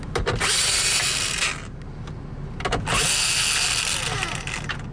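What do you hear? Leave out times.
Plastic dash trim of a 2014 Ford Escape being pried off around the center screen: sharp snaps and clicks of trim clips letting go, scattered through.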